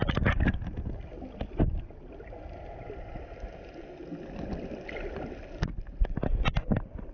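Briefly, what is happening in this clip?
Water sloshing, gurgling and splashing around an action camera held at the surface, muffled whenever the lens dips under.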